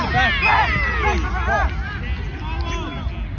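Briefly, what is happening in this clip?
Several voices of players and spectators calling and shouting over one another across a football pitch.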